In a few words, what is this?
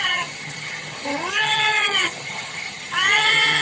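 cat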